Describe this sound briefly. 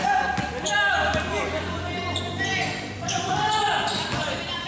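Basketball bouncing on a hard court during play, a run of short sharp bounces, with players' voices calling out around it.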